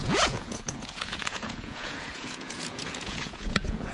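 Close handling noise from a hand-held camera being moved and set up: fingers rubbing and scraping right at the microphone, with rustling, small clicks and a brief rising squeak near the start.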